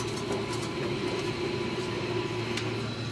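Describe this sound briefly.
Steady low hum with a few faint clicks, heard inside a JR Kyushu 305 series electric train car.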